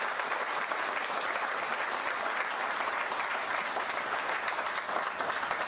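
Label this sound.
audience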